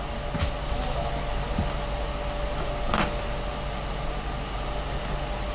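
A few light clicks and taps of trading cards being handled and placed on a table, with one sharper tap about two and a half seconds in, over a faint steady room hum.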